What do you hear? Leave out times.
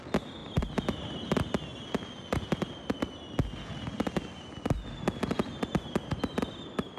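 Fireworks display: a steady run of bangs and crackling from aerial shells and rockets.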